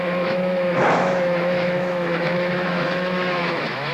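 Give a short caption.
Outboard motor of a Zodiac inflatable boat running at speed, its pitch dipping and recovering several times.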